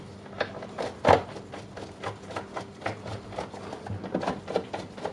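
Irregular small clicks and taps of plastic housing parts as the rear cover of a DeWalt cordless nail gun is fitted and pressed into place by hand, with one sharper knock about a second in.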